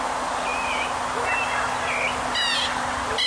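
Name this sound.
lapwing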